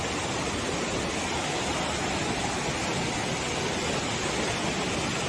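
Fast-flowing, muddy stream rushing over rocks: a steady, even rush of water.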